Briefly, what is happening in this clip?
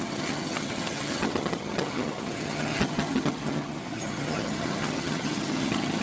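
A 100-shot square firework cake firing.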